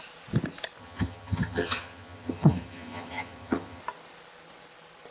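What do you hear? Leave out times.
Handling noise at the lectern microphone during a speaker changeover.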